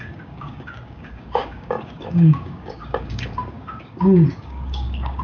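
Close-up wet mouth sounds of a person eating: chewing and small lip smacks, with two short hums about two and four seconds in.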